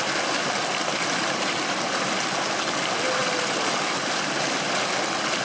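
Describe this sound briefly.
Small waterfall.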